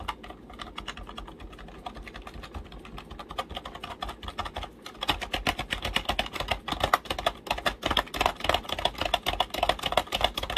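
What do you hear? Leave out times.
Fast, continuous tapping and clicking on computer keyboard keys.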